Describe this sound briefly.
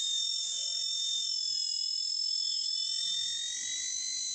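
Cordless polisher with a foam buffing pad running against car paint: a steady high motor whine that wavers slightly in pitch, with irregular low rumbles now and then. It is machine-polishing freshly wet-sanded paint to take out white rain spots.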